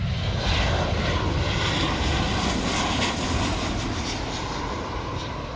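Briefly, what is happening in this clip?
Boeing 737-800's CFM56-7B turbofan engines on landing approach.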